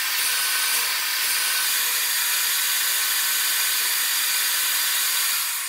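Table saw running steadily as a board is fed through the blade on a corner-cutting sled. Near the end the sound falls away with a dropping pitch, as the blade winds down.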